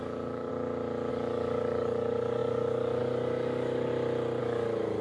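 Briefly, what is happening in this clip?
Smart car's swapped-in motorcycle engine held at high revs while the car slides sideways on ice. Its note climbs slowly.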